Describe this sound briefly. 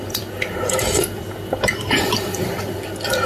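A person eating beef soup.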